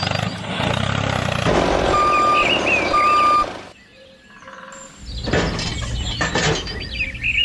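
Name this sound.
engine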